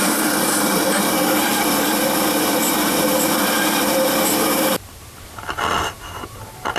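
Band saw running steadily while cutting dovetail tails in a walnut board. About four and a half seconds in it cuts off suddenly, followed by a few short scraping strokes of a chisel paring end grain.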